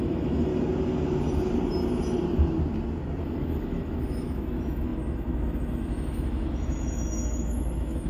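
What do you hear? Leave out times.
School buses driving past with their engines running in a steady low rumble.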